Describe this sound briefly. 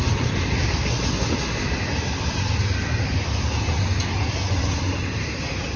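Double-stack container train's well cars rolling past.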